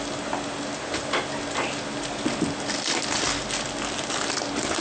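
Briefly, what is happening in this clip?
A hobby knife slitting the plastic shrink-wrap on a cardboard kit box: scattered light clicks and scratches.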